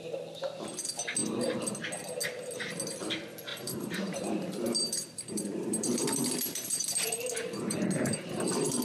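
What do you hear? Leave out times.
Two West Highland White Terrier puppies tussling in a tug-of-war over a plush toy.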